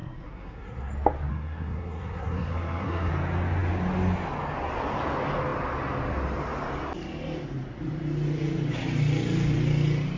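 Street traffic: car engines running and vehicles passing close by, twice swelling louder as they go past, with a sharp click about one and a half seconds in.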